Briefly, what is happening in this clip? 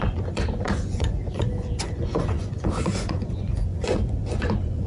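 Hard plastic windshield cowl panel being handled and pressed into place on a car: scattered, irregular clicks, taps and rubbing of plastic parts, with a few sharper snaps, over a steady low hum.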